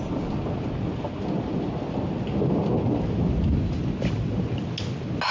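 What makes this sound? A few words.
ambience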